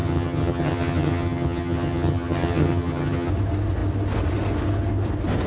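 Electric locomotive running at reduced speed, heard inside the cab: a steady low hum over rolling noise, with a couple of faint knocks near the end.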